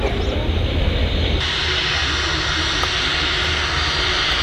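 Jet airliner engines running: a deep rumble from a landing airliner, then an abrupt edit about one and a half seconds in to a steady jet noise with a strong hiss.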